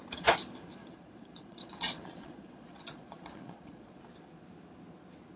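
Light clicks and taps of metal and plastic as the Mac Mini's inner chassis, with its optical drive, is handled and fitted back into the plastic case. Two sharper clicks come about half a second and one and a half seconds in, then fainter scattered ticks.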